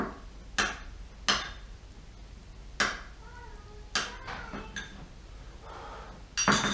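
Irregular sharp knocks and clinks of kitchen utensils on a wooden cutting board and pot, about seven in all, with a denser clatter near the end. Between them come a few short high cries that fall in pitch, the meows of a cat.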